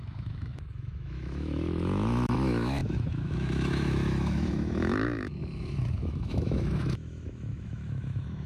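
Motocross dirt bike engine revving up and down as it is ridden on a dirt track, with rising and falling pitch. It is loudest through the middle and drops off suddenly near the end.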